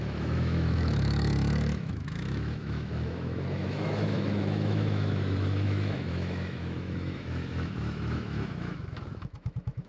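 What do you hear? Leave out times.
Honda ATC three-wheeler's engine revving up and down as it is ridden.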